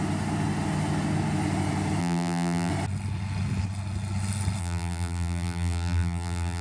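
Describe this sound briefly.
CLAAS Crop Tiger 30 combine harvester running steadily while cutting and threshing rice, its engine and machinery making a loud, even drone.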